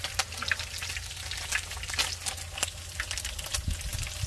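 Irregular crackling and popping of pork belly frying in its own fat in a pan, with snips of kitchen scissors cutting the fried pork belly.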